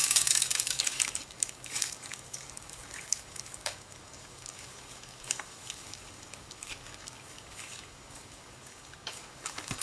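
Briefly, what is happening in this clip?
Blue slime mixed with foam beads being squeezed and kneaded by hand, giving wet crackling and squelching in irregular bursts with quieter pauses between.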